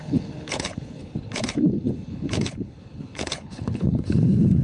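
Radio-controlled model airplane's engine running as the plane takes off and climbs, mixed with a rough rumble of wind on the microphone that swells near the end. A sharp click repeats a little faster than once a second.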